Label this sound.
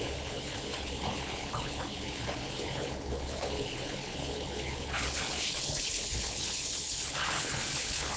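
shower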